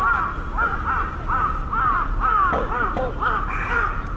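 A crow cawing in a rapid run of short calls, about two a second.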